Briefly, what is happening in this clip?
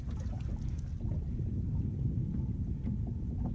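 Steady low rumble of wind on the microphone and water moving around a small boat at sea, with scattered faint clicks.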